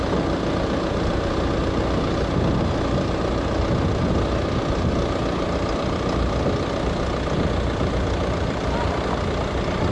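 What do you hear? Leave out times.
Land Rover Discovery Sport engine running at low revs as the SUV creeps down a steep sandy slope under hill descent control, a steady low rumble.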